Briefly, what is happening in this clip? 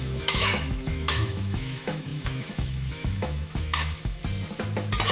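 Steel spatula stirring and tossing bean sprouts in a coated wok over a hot flame, the food sizzling as it fries, with several sharp scrapes of the spatula against the pan.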